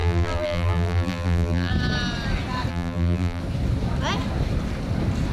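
Voices calling out, without clear words, including one long drawn-out call about one and a half seconds in, over a low rumble of wind on the microphone.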